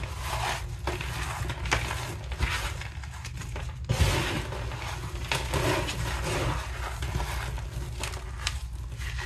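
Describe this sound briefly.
Chunks of baked baking-soda-and-gym-chalk mix crumbled and crushed between the fingers into loose powder: an uneven run of dry crumbling and crunching, with brief pauses between handfuls.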